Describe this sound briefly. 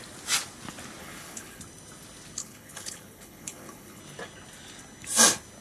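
A family eating rice by hand from metal plates, with small scrapes and clicks of fingers and a ladle on the plates.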